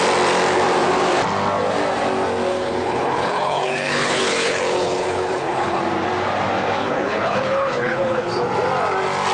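Several stock car engines running at racing speed around an asphalt oval, the sound swelling twice as packs pass close by: once just as it begins and again about four seconds in.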